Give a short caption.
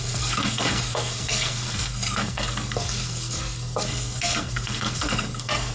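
Whole shrimp frying in a metal wok, sizzling, while a wooden spatula stirs and scrapes them around the pan.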